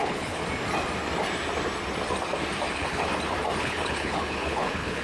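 12876 Neelachal Express passenger coaches rolling slowly on the rails, their wheels clacking over rail joints about twice a second above a steady low rumble.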